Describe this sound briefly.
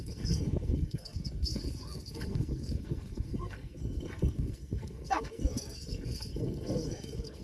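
A pair of bullocks drawing a seed drill through a field.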